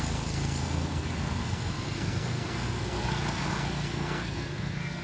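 Two small underbone motorbikes passing close by: a steady low engine drone, loudest at the start and fading slowly as they ride away.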